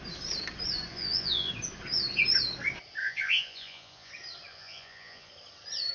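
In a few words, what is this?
birds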